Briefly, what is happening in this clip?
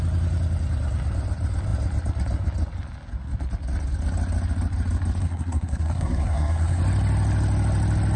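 1978 GMC 6500 truck's engine running at idle.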